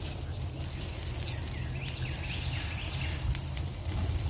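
Corn-tortilla tacos frying in oil on a flat-top griddle, a faint hissing sizzle, with a couple of light clicks from a metal spatula pressing them down.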